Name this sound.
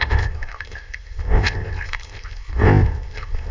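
water splashing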